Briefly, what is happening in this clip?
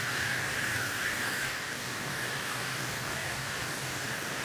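Steady rushing of falling water from a waterfall into a canyon pool.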